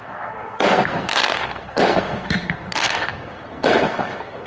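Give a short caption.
A 36-shot, 500-gram consumer fireworks cake firing.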